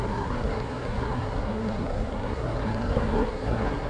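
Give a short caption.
Motorcycle engine running while being ridden at low speed, its pitch stepping up and down as the rider speeds up and eases off, with wind rumbling on the microphone.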